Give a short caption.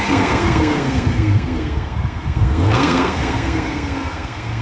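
The 2015 Jaguar XJL's 3.0-litre supercharged V6 running.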